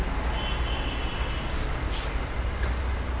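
Steady low rumble of background noise, with a faint, brief high-pitched tone about half a second in.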